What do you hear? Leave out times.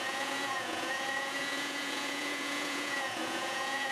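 Electric meat grinder running, mincing half-frozen beef and pork with onion.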